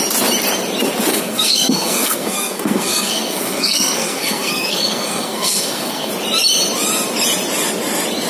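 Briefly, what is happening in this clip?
Wild birds chirping over and over with short high calls.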